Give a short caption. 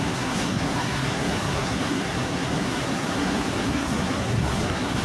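Steady road traffic noise, an even wash of passing vehicles.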